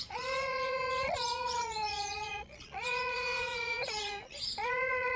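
A young child crying in three long, drawn-out wails, each held at a steady pitch for one to two seconds with short breaths between.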